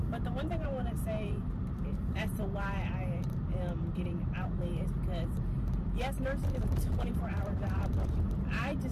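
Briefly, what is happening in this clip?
A woman talking inside a moving car, over the steady low rumble of road and engine noise in the cabin.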